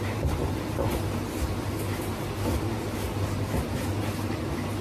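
Wooden rolling pin rolling out dough on a floured countertop, with two sharp knocks about half a second and a second in and a few softer ones, over a steady low hum.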